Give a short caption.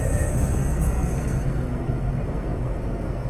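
Volksbus 18.280 OT city bus heard from inside the passenger cabin: its rear-mounted diesel engine running steadily as the bus drives along, with a few short clicks and rattles from the cabin.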